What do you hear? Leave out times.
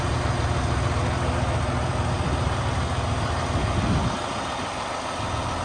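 Heavy diesel truck engine idling steadily.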